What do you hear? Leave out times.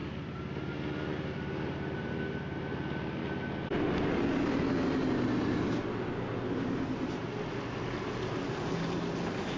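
Military vehicles driving by with engines running.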